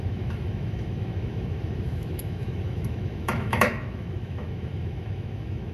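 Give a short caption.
Small metallic clinks and taps of hand tools, a hex key and pliers, against the metal sensor bracket as it is adjusted and tightened.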